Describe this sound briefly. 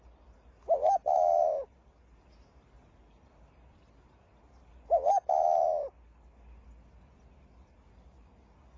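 Dove cooing.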